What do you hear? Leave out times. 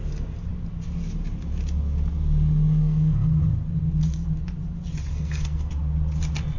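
A paper instruction booklet being unfolded and its pages turned by hand, with crisp rustles and crackles of paper, over a steady low rumble in the background.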